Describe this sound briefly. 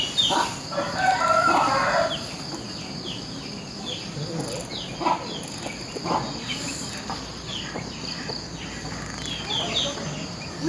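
Chickens calling in the background: many short, quick, high falling chirps throughout.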